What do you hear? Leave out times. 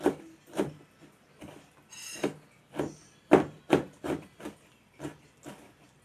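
Kitchen knife chopping ginger finely on a plastic cutting board.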